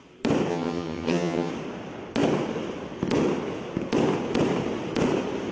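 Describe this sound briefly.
A 'President' 01525 consumer fireworks cake of 348 shots, 1.25-inch calibre, firing: a long series of launches and bursts, some coming in quick runs, each bang dying away.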